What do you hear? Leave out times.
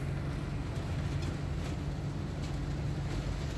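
Steady engine drone and road rumble heard from inside a moving bus.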